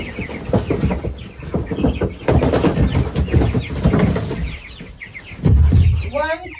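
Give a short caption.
Young chicks peeping in many short, high cheeps over the rustle of wood-shaving bedding being stirred.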